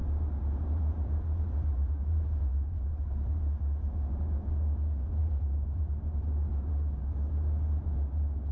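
Steady low rumble of tyre, road and engine noise heard inside the cab of a 2021 Toyota Tacoma pickup cruising at freeway speed.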